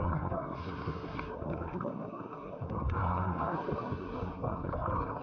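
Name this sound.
diver bubbles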